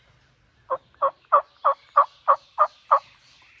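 Soft hen-turkey yelps blown on a diaphragm mouth call: a run of eight short, evenly spaced yelps, about three a second, beginning about a second in.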